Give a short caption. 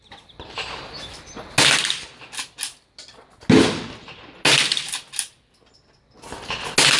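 Lever-action rifle firing repeatedly.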